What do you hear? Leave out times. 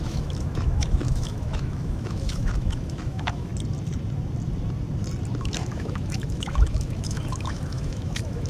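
Small wet handling sounds of raw fish being torn apart and cut by hand: scattered soft clicks and a few short crackly squelches.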